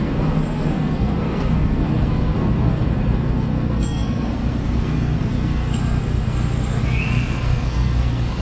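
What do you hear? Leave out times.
City street traffic.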